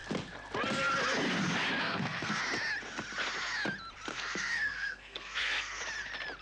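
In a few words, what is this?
animal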